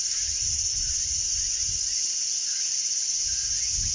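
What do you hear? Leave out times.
Cicadas shrilling in one continuous, steady high-pitched buzz.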